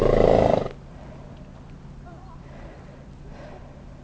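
A Silesian Noriker filly snorts once, a short blow through the nostrils under a second long near the start, while she sniffs at an unfamiliar horse trailer.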